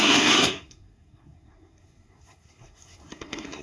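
Electric food processor motor running, grinding a dry fried-anchovy and coconut chutney, then cut off suddenly under a second in. After that come faint clicks and rubbing of the plastic bowl and lid being handled.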